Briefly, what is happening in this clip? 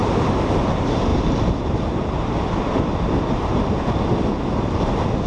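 Wind buffeting the microphone of a camera mounted on the bonnet of a moving car, mixed with steady road and tyre noise on wet asphalt.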